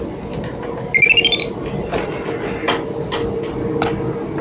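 Buzzer of an Arduino Simon Says game playing a quick rising scale of short beeps, about a second in. Several light clicks follow.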